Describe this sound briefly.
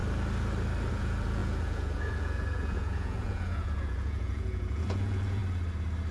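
ATV engine running steadily at low speed.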